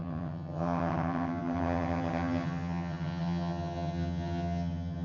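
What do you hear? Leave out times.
Rally cars passing one after another on a gravel special stage, each engine revving hard, with the pitch climbing and dropping repeatedly through gear changes and lifts off the throttle in the corner.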